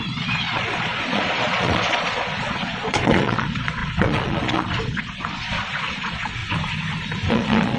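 Pot of fish and tomato broth boiling with a steady bubbling hiss, while a metal ladle stirs and scoops in it, clinking sharply against the pot a few times.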